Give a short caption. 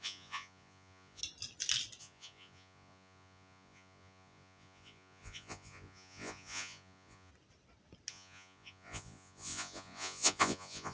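Handling noise from a phone being moved in the hand: scattered clicks and short rustling scrapes of fingers and fabric against the phone near its microphone, coming in three clusters.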